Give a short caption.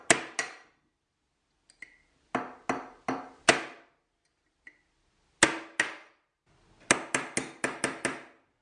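Ball-peen hammer striking a punch set inside a 47RE transmission's steel direct clutch drum, driving out the old bushing. The strikes come in about seven quick bursts of three to five sharp, ringing metallic hits, with short pauses between bursts.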